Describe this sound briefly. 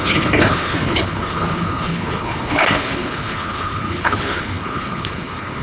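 Metal rib hooks and a hook tool clinking against the rebar and steel barrel of a Pit Barrel Cooker as a hanging rack of baby back ribs is lifted and handled: several short clinks.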